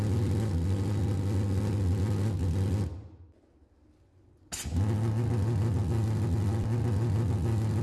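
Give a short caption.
Alcohol pulse combustion in a glass jar with a small hole in the lid: a steady, loud, low-pitched hum with many overtones, made by the flame pulsing in and out of the jar.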